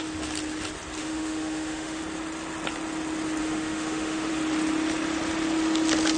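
Snow Joe Ultra SJ618E 13-amp corded electric snow thrower running while clearing snow, its motor a steady whine on one even tone that dips briefly about half a second in.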